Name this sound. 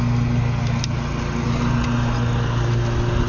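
engine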